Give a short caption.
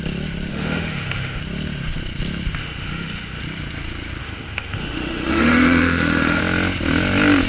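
Enduro dirt bike engine recorded from the rider's helmet, revving hard and easing off again and again as it is ridden over rough ground, with a few sudden throttle cuts.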